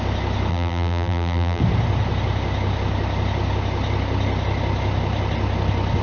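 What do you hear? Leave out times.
Mack E7 12.0 L inline-six turbo diesel engine of a dump truck idling steadily.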